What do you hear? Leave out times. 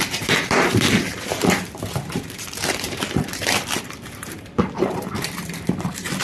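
Paper and cardboard packaging of a loose-leaf tea box crinkling, rustling and tearing as it is opened by hand, in irregular bursts of short crackles.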